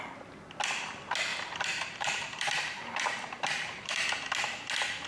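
A toy forklift's plastic lift mechanism clicking as its side knob is turned to crank the forks up. The clicks start about half a second in and repeat evenly, roughly two a second.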